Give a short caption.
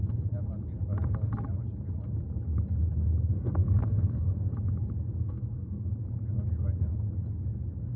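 Car cabin noise while driving: a steady low drone of engine and tyres, with scattered small clicks and knocks over it.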